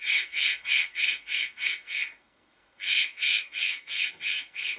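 A man shushing rhythmically like a steam train: a run of short "shh" hisses at about three a second, broken by a brief pause about halfway through.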